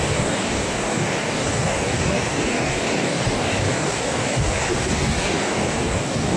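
Ocean surf breaking along a sandy beach, a steady wash of noise, with wind gusting on the microphone.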